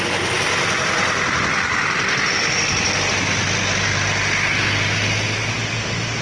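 Traffic passing close by: a diesel truck's engine running as it comes down the road, followed by an SUV and a small car driving past with engine and tyre noise. The sound eases a little about two thirds of the way through.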